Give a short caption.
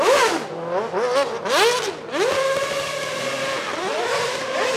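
Formula 1 car's high-revving V8 engine held at high revs and blipped up and down during donuts.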